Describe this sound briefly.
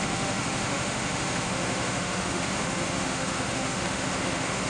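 Large band sawmill running steadily as its blade rips lengthwise through a knotty, burl-covered log: a continuous machine hum with sawing noise, unchanging throughout.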